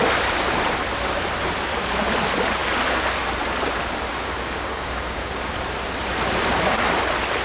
員潭溪, 金山區豐漁里 - Sound tide
Streams at sea, Sound of the waves
Sony PCM D50+ Soundman OKM II